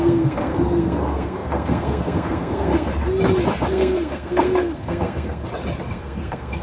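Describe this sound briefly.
Moving train heard from inside the carriage: a steady rumble of wheels on rail with some clicks over rail joints.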